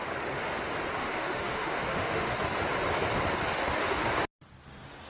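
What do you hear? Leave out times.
Shallow, rocky stream rushing steadily over riffles.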